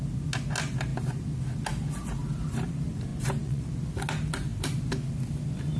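Screwdriver turning the hard-drive mounting screws in the sheet-metal underside of a Dahua DVR case: a string of irregular light metallic clicks and scrapes, over a steady low hum.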